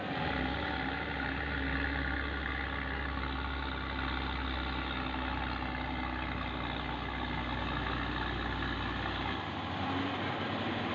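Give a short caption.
Diesel engine of an intercity bus running at low speed, heard from close behind over the hum of the following motorcycle and road noise.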